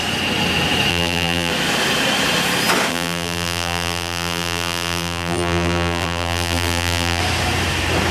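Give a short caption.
Textile factory machines running.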